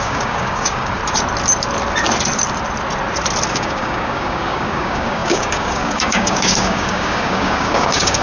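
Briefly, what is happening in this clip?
Scattered light metal clinks and jingles of gear being handled.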